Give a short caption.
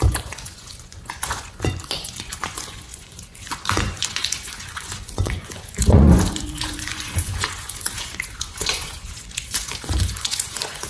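Thick slime being kneaded, folded and stretched by hand in a glass bowl: irregular wet squelching and crackling as air pockets pop.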